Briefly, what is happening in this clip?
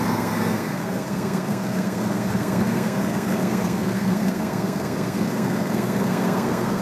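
Engine running to drive a prototype Ox drive with a clutch, its pitch stepping up and down several times as the speed changes.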